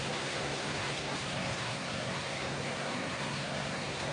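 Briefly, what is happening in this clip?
Steady rain falling, an even hiss at a constant level.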